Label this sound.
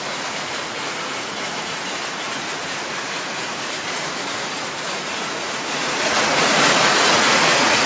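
water spray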